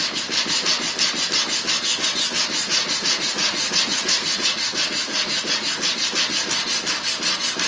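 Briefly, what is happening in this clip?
Steel chisel bevel, clamped in a honing jig, rubbed back and forth on an extra-coarse diamond sharpening plate.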